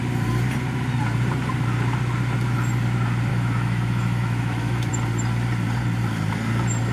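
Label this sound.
bulldozer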